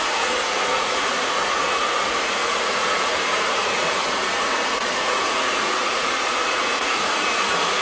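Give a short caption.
Handheld blow dryer running steadily, blowing air onto a damp dog's coat.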